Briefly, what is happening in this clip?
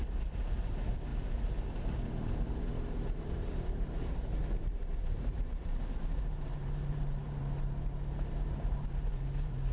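2015 Ford Mustang GT's 5.0-litre V8 heard from inside the cabin under hard track driving, its note climbing repeatedly as it accelerates and dropping as it lifts, with a steady low road and wind rumble underneath.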